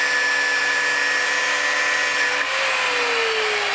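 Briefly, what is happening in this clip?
Small metal lathe running with a part spinning in the chuck while abrasive cloth is pressed against it: a loud hissing rasp over the motor's steady whine, in two spells. Between them the whine carries on alone and more quietly, and it dips briefly in pitch a few times.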